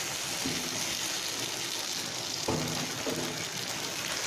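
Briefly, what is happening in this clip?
Egg and milk mixture sizzling in butter in a hot frying pan as a wooden spatula stirs and scrapes it into scrambled eggs, with a steady hiss and scattered short scrapes and knocks of the spatula against the pan.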